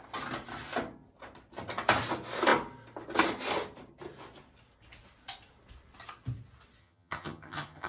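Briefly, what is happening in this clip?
Hands fitting plastic light-fixture parts and a cylindrical diffuser cover onto a medicine cabinet's side light: irregular scrapes, rubbing, clicks and knocks.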